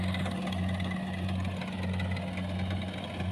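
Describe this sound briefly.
Kubota rice combine harvester running while cutting rice: a steady diesel drone with an even pulsing low hum, and a higher whine that wavers in pitch.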